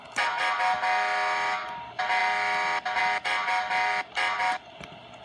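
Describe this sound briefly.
Fire-truck air horn, the Wolo Chief 846 named on screen, heard through a laptop's small speakers.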